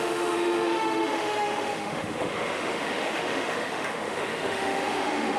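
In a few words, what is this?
train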